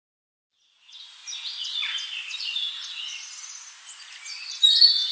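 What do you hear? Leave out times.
Two brief clicks.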